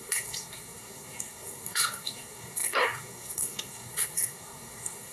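Pieces of raw, seasoned red snapper fillet laid one by one into an oiled metal baking tray: a handful of soft, wet slaps and squishes with light taps on the metal, the strongest about three seconds in.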